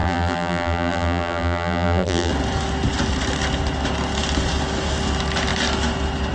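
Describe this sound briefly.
McConnell 8085TT flail hedge cutter on a Fendt 716 Vario tractor cutting a hedge: the flail head cracks and splinters through branches over the steady hum of the tractor and the spinning flail.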